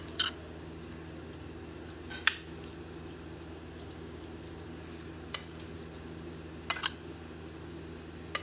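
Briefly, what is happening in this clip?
A metal spoon clinking against a plate while tossing a chopped cucumber and onion salad in tamarind sauce: about seven sharp clinks at irregular intervals over a steady low hum.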